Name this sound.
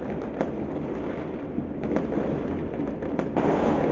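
fireworks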